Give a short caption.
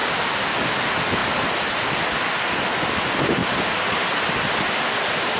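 Atlantic surf breaking on a sandy beach, a steady rush of waves. A few brief low bumps come through.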